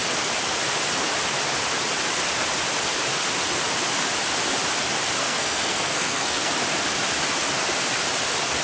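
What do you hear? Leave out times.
Tall waterfall falling down a cliff face and spilling over rock: a steady, unchanging rush of falling water with a bright hiss.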